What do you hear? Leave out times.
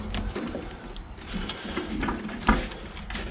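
Hands working connectors and hoses under a motorcycle fuel tank: scattered small clicks and knocks with rustling handling noise.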